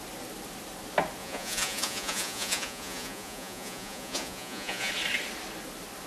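Spoon scraping and knocking against a plastic mixing bowl as a chocolate pudding mixture is spooned out onto a cake. There is a tap about half a second in, a run of scrapes and clicks over the next second and a half, then another tap and a short scrape.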